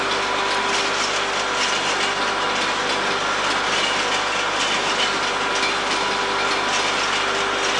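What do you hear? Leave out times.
Talgo train rolling across pointwork, its wheels clicking over the rail joints and crossings in a steady clickety-clack, under a constant hiss.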